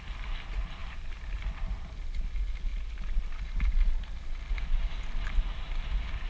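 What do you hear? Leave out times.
Mountain bike rolling along a dirt singletrack, heard as a steady rumble of wind buffeting the camera microphone with the hiss of tyres on the gravelly trail.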